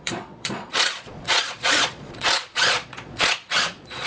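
Cordless power driver run in short bursts, about two a second, backing out the 9/16-inch bolts of a Dana 20 transfer case's rear housing.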